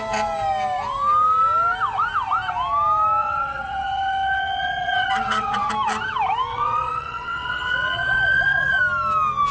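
Several fire truck sirens sounding at once: slow wails rising and falling in pitch overlap one another, and quicker yelping sweeps cut in every few seconds.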